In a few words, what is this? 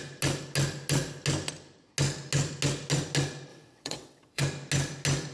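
hammer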